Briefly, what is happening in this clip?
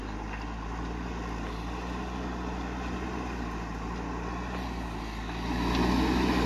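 JCB backhoe loader's diesel engine running under load as its front bucket pushes rocks and earth.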